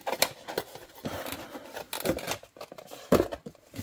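Hands handling packaging around a small model building: irregular rustling with small clicks and knocks, loudest about three seconds in.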